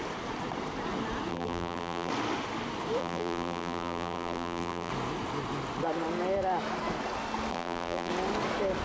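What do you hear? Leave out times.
Small waves breaking and washing onto a sandy beach: a steady rush of surf.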